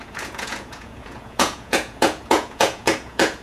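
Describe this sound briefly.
A foil pouch of seasoned seaweed flakes being tapped and shaken to empty it into a bowl.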